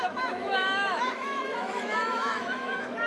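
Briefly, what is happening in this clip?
Crowd of fans chattering and calling out together, many voices overlapping.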